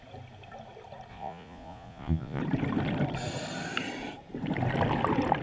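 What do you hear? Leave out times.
Scuba diver breathing underwater through a regulator.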